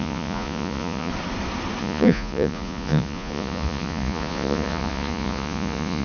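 Steady rush of water spilling over a low weir. Two or three brief calls falling in pitch stand out, about one and a half and two and a half seconds in.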